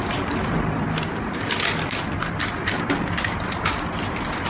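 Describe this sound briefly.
An aerosol spray-paint can spraying, and paper crinkling and rustling as it is pressed onto the wet paint and lifted off, with many small sharp crackles.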